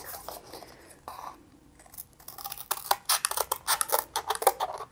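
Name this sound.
scissors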